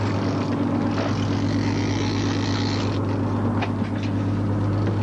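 Fishing boat's engine running steadily with a low, even hum, under a wash of wind and water noise. There is one sharp click about four seconds in.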